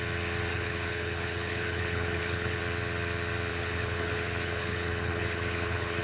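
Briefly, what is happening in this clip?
Paramotor engine and propeller running steadily in flight.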